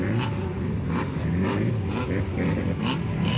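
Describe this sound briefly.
A pack of Lightning Rod stock-car engines racing past, their pitch sliding up and down as the cars rev through the bend.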